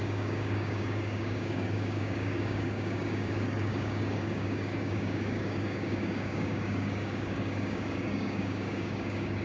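Steady engine drone and road noise inside the cab of a vehicle moving along a highway, an even low hum that holds without change.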